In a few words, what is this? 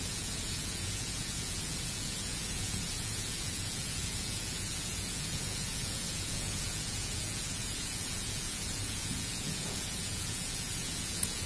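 hiss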